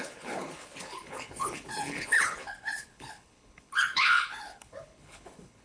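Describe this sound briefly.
Puppies barking and yipping while play-fighting, in high-pitched yaps.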